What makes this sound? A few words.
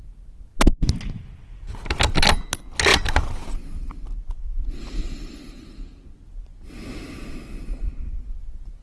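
rifle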